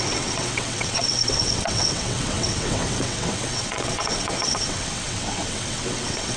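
Two kittens play-wrestling on a bedspread: soft scuffling with a few sharp ticks, and a quick run of about six clicks about three and a half to four and a half seconds in.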